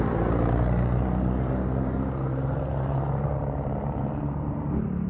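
A passenger jeepney's engine passing close by at the start, then a small motorcycle engine running steadily as the bike rides along the road.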